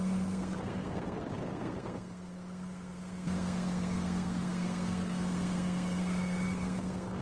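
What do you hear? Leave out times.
Ski boat's engine running steadily at towing speed, a constant hum with wind and water rushing past.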